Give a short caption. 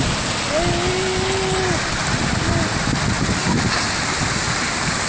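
Small waterfall pouring over rock ledges into a shallow stream, a steady splashing rush of water.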